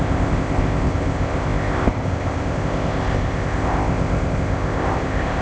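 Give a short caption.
Sinnis RSX 125 motorcycle's single-cylinder engine running at a steady cruise, its pitch shifting a little now and then with the throttle.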